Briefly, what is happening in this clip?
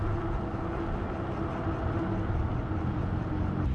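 Riding a Lectric XP e-bike.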